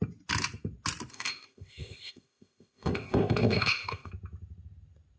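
A used aluminium coffee capsule dropped into a glass jar of spent capsules, clinking against the glass and the other capsules. About three seconds in, the jar's lid is set on with a loud clatter and rattles on the rim as it settles, the rattle fading over about a second.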